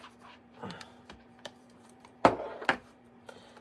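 Light handling noises of craft supplies on a desk, a few small clicks, and one short louder sound about two and a half seconds in.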